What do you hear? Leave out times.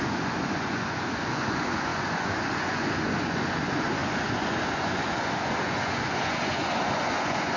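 Ocean surf breaking and washing up a sandy beach.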